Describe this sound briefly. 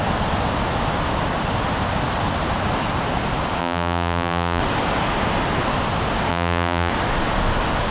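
Surf breaking and washing onto the shore, a steady rushing hiss.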